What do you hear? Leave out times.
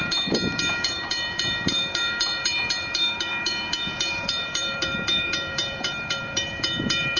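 Safetran crossing bell at a railroad grade crossing ringing steadily in quick, even strokes.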